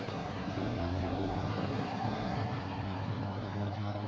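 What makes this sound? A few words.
car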